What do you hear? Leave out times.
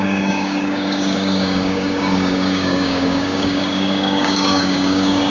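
Old Lasta electric rotary lawn mower running while cutting grass, its motor giving a steady hum.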